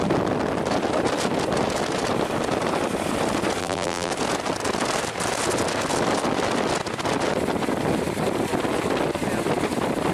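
Wind rushing over the microphone of a moving motorcycle, with the engine's running noise blended underneath. The hiss eases a little about seven and a half seconds in.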